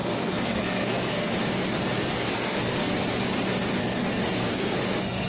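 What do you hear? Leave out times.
Steady industrial background noise of a large warehouse: an even rushing sound with a constant low hum from machinery and air handling.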